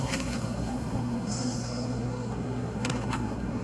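Freshly poured carbonated soda fizzing in a glass measuring cup held close to the microphone: a steady hiss of bursting bubbles with a few small crackles.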